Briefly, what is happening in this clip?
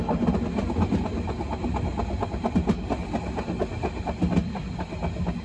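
Carriage of a metre-gauge Harz narrow-gauge train running steadily on the rails: a continuous rumble with many small clicks and knocks from the wheels and running gear.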